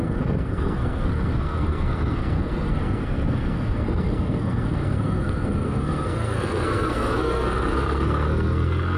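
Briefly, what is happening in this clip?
Yamaha motorcycle engine running while riding, with rushing air noise.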